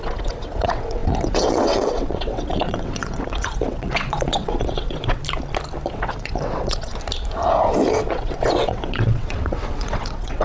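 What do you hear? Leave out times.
Close-miked eating: wet chewing, biting and slurping of a saucy dish of wide strips, with irregular smacking clicks throughout.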